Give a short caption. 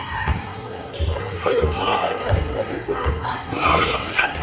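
Basketball game play on a hardwood gym floor: a ball bouncing on the court and sneakers squeaking as players cut and run.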